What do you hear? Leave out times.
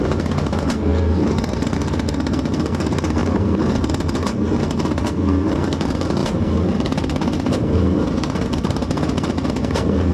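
Engine of a GMC Sierra pickup revving over and over, loud, with a repeated pulsing rhythm.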